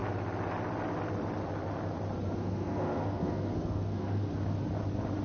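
F4U Corsair's Pratt & Whitney R-2800 radial engine running steadily in flight, a continuous drone with a deep hum.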